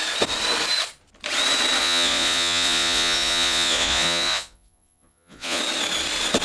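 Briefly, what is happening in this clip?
Power drill with an 8mm bit boring bolt holes right through the cabinet base, running in three bursts with a steady high whine and short stops in between.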